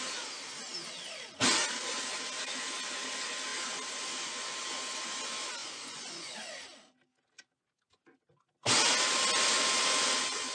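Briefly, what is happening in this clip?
Electric saw with a reciprocating blade cutting 3/8-inch aluminium plate, started and stopped several times.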